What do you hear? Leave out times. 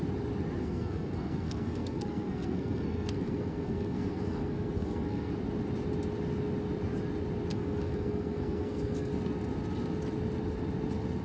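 Steady cabin roar of an Airbus A320-232 in flight, heard from a window seat over the wing: airflow and its IAE V2500 engines.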